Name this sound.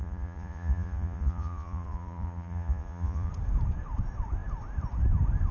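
siren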